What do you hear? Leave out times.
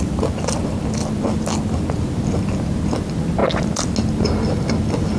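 Person eating crispy fried street snacks: crunchy bites and chewing, with scattered sharp crunches.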